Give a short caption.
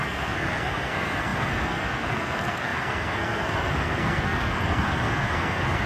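Waves breaking on a Lake Superior beach: a steady rushing noise with slight swells in loudness.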